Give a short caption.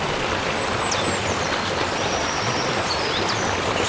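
Shallow mountain river running steadily over boulders and a small cascade: a constant rush of water.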